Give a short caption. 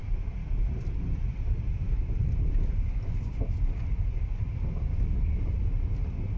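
Car driving along an unpaved dirt road, heard from inside the cabin: a steady low rumble of tyres on the rough surface and the engine, with a few faint ticks.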